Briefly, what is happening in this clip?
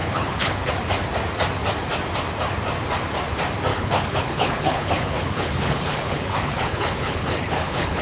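NSW 59 class 2-8-2 steam locomotive 5910 working a passenger train, its exhaust beating in a steady rhythm over the hiss of steam from the open cylinder drain cocks. It grows louder as the locomotive draws closer.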